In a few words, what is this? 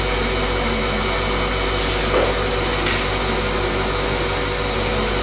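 mains hum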